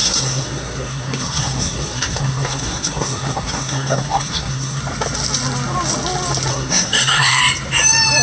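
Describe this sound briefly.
A flock of backyard hens clucking softly as they peck at feed.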